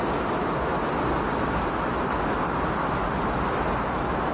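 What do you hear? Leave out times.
Windstorm: a steady, even rush of wind noise with no gusts or breaks.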